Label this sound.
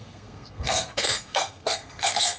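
coins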